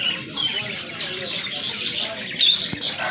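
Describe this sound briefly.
A flock of caged budgerigars and cockatiels chattering and chirping, many short overlapping calls at once.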